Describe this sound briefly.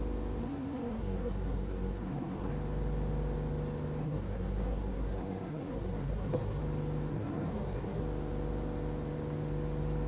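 Steady electrical hum over a faint hiss, with no other clear sound.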